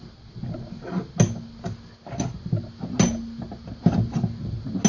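Irregular knocks and clunks, about a dozen, as a spoked e-bike wheel with its direct-drive hub motor is handled and lifted off a wooden workbench. Several knocks leave a short metallic ring.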